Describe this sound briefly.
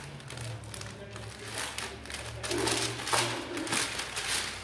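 Masking paper crinkling and rustling as it is pulled off a freshly painted car fender. Pigeons coo now and then in the background.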